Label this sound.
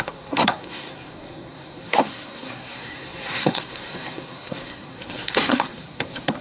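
equipment handling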